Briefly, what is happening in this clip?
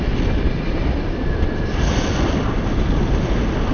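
Wind buffeting the microphone of a camera on a tandem paraglider in flight: a continuous, gusty low rushing.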